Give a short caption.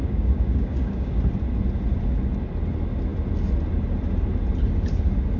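Vehicle driving on a dirt road, heard from inside the cabin: a steady low rumble of engine and tyres, with scattered light clicks and rattles.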